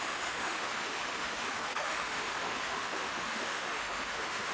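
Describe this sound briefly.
Steady, loud hiss of static-like noise with a low hum beneath it, from an old radio broadcast recording after the programme has signed off.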